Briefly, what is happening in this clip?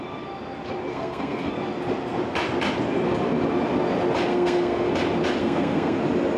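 Yellow 115-series electric train pulling into a station platform and braking to a halt.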